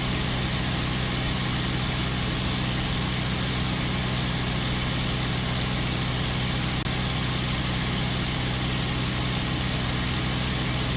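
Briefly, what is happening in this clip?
A P-51 Mustang's V12 piston engine running steadily at cruise in formation flight, heard from inside the cockpit as a loud, even drone mixed with the rush of air over the airframe.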